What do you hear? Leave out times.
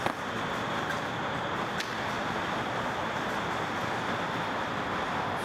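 Steady city traffic noise at a constant level.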